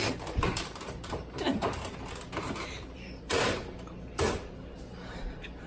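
Bottles and jars being handled in a refrigerator's door shelves: a run of small clicks and knocks, then two sharp knocks about three and a half and four and a half seconds in.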